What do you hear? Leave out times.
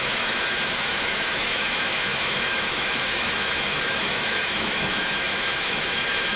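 Boeing 737 MAX's CFM LEAP-1B turbofans running at low taxi thrust as the airliner rolls along the runway, heard inside the cockpit as a steady rushing hum with a thin high whine over it.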